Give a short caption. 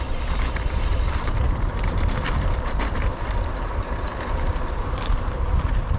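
Riding sound of a loaded touring bicycle: wind on the microphone over a heavy low rumble of tyres on the road, with many small clicks and rattles.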